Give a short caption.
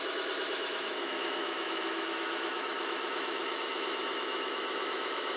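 Steady engine sound from a radio-controlled Liebherr LTM 1055 mobile crane model as it drives slowly up a ramp.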